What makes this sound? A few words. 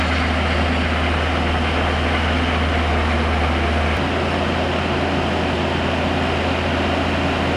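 engine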